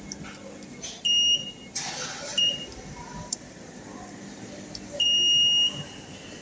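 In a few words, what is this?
multimeter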